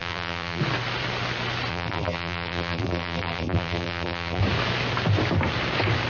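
Steady hiss and low hum of an old film soundtrack, with scattered short knocks and thumps spread irregularly through it.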